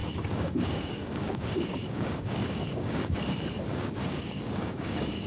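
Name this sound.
fly line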